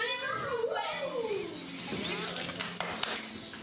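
Children's voices talking and calling out, with a steady low hum and a few clicks in the second half.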